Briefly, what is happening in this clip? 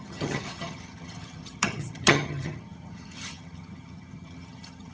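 Rice being tossed by shaking a large metal pan on the stove, the grains sliding and swishing, with a series of knocks from the pan.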